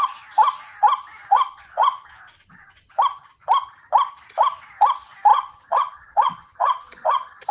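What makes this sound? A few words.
waterhen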